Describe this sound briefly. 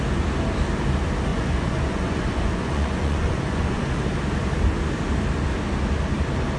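Steady running noise inside a Sydney Trains K-set double-deck electric train travelling at speed: wheels on the rails under a constant low rumble, unchanging throughout.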